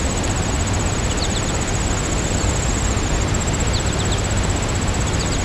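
Crickets trilling: a faint, steady, high-pitched trill, with a few brief high chirps in small groups scattered through.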